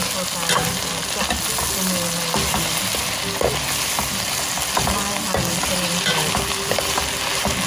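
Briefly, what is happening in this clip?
Broth boiling hard in a stainless steel pot as raw fish pieces go in, with a steel ladle clinking and scraping against the pot as it stirs.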